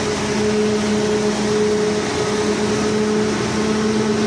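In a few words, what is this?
truck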